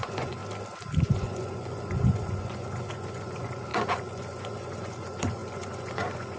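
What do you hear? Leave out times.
Thick chicken tikka masala sauce simmering in a pan with a faint, steady bubbling.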